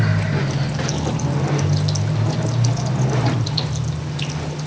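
Tap water splashing into a ceramic washbasin, with scattered drips and small splashes, over a steady low hum.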